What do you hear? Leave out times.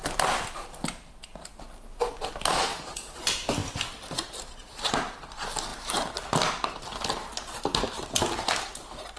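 Cardboard box being handled and opened: flaps rubbing and scraping, with irregular knocks and thunks as the box is turned over and the RC toy car is taken out.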